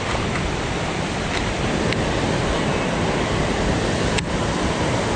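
Water rushing steadily over a low dam and through a rocky creek, an even white-water hiss, with one sharp click about four seconds in.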